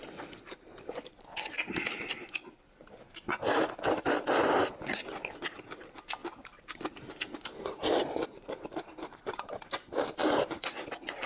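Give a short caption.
Close-up eating sounds: loud slurps of noodles and broth in separate bursts, with chewing and small clicks between.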